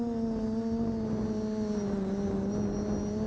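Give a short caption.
Motors and propellers of a 550 mm quadcopter, heard from the camera on board: a steady buzzing hum whose pitch wavers with throttle.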